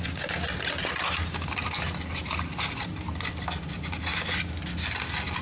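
Cardstock rustling and scraping in the hands as its legs are rolled over the round wooden handle of an awl to curve them, with scattered small clicks and a louder scrape about one and a half seconds in.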